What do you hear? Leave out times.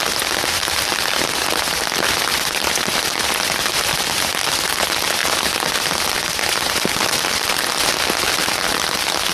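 Steady rain shower falling in woodland, many individual drops striking leaves and the wet ground.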